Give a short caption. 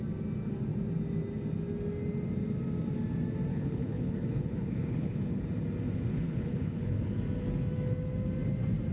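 Airbus airliner's jet engines spooling up to takeoff thrust, heard from the cabin over the wing.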